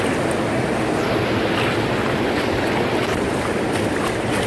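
Floodwater rushing across a street after a cloudburst: a steady rushing noise with a few faint scattered ticks.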